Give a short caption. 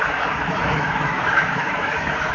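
Heavy rain falling steadily in a continuous hiss, with water running over a flooded road.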